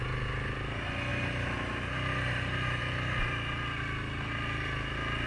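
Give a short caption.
Suzuki King Quad 750 ATV's single-cylinder four-stroke engine running steadily along a trail, its pitch shifting a little with the throttle.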